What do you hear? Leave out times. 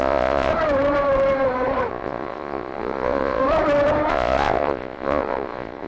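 Electric motor and submerged prop of a 38-inch RC boat whining under power, the pitch rising and falling several times as the throttle changes, with water slapping and spraying against the hull.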